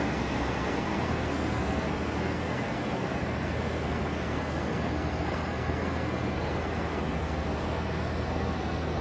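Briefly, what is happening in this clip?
JR HC85 series hybrid diesel railcar standing with its engine idling: a steady low hum.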